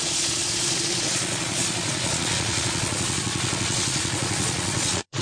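A high-pressure jet of water hisses as it sprays onto a bathing elephant's hide, over the steady throb of an engine running at idle. The sound cuts out for a split second near the end.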